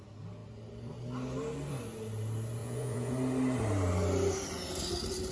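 Porsche 911 Carrera's flat-six accelerating up the street toward and past, its engine note climbing and stepping through gear changes. It is loudest about three and a half to four and a half seconds in as the car passes, then drops away.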